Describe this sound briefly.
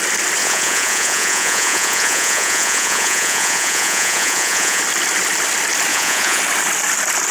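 Water pouring steadily from a forest spring's pipe spout onto the stones below, a continuous rushing splash.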